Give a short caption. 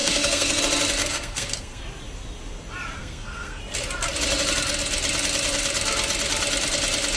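Industrial single-needle lockstitch sewing machine stitching a band collar onto a garment's neckline.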